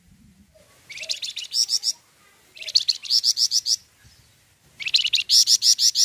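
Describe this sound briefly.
Caged flamboyan songbird singing in full voice.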